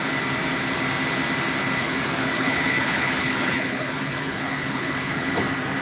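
Fire trucks' engines running steadily under a loud, even hiss from fire hoses spraying the burning wreck. The sound cuts off suddenly near the end.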